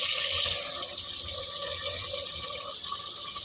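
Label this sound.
sizzling food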